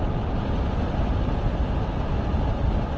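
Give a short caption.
Road and wind noise of a moving vehicle on rough, cracked asphalt.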